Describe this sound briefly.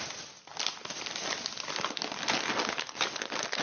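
Thin plastic shopping bags crinkling and rustling as hands rummage through them. The noise is dense and nearly continuous.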